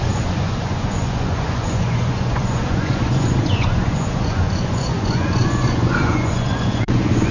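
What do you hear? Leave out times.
Outdoor forest ambience.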